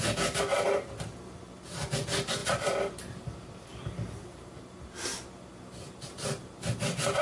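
Kitchen knife cutting a lemon into slices on a cutting board, heard as four short bouts of back-and-forth cutting strokes.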